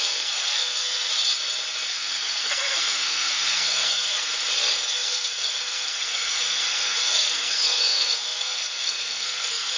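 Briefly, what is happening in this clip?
Table saw running and cutting through a wooden block pushed on a crosscut sled.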